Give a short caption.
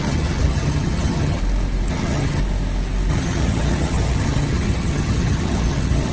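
Road traffic outdoors.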